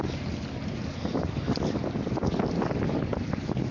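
Wind buffeting the microphone of a handheld outdoor recording, a loud, uneven rumble over a noisy background din.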